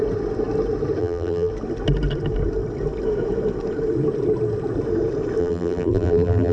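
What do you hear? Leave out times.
Underwater sound picked up by a diver's camera housing: a steady low rumble of water and bubbles.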